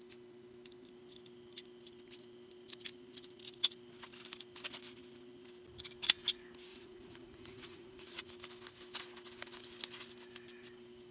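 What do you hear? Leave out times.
Small items and packaging being handled while packing orders.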